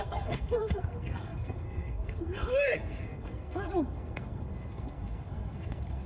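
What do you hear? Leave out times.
Children's shouts and laughter during play.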